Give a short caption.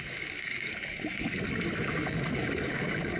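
Scuba diver breathing through a regulator underwater.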